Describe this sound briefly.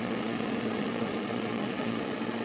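ANAC ANH-6950 mini electric fan heater running: the steady whoosh of its fan with a low steady hum.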